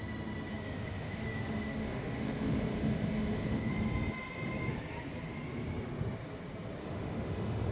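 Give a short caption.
Passenger train moving through the station.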